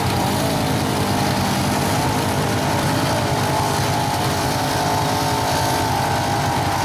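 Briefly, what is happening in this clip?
ATV engine idling over the steady rush of a swollen, muddy river, with a quad running through the water.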